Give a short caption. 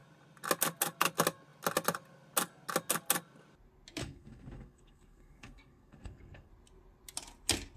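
1973 Olympia SM9 manual typewriter being typed on: sharp keystroke clicks in irregular runs with short pauses between words.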